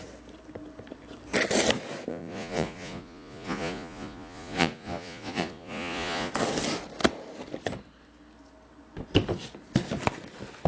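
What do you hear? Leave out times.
A cardboard shipping box being opened: a knife slits the packing tape, and the tape tears and the flaps scrape as they are pulled back. It comes as a run of short rasps and clicks.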